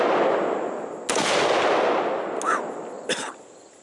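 A single shot from a Diamondback AR-15 in 5.56 about a second in, with a long echo fading over the next two seconds. The tail of the previous shot is dying away at the start, and two short light knocks follow near the end.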